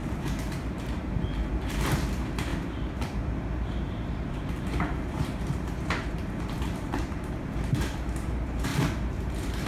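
Steady low room hum with a few sharp clicks and knocks scattered through, the loudest about two thirds of the way in.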